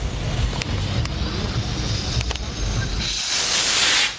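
Firework fountain spraying sparks with a steady hiss that swells into a loud rush about three seconds in, then cuts off just before the end. A few sharp pops sound earlier.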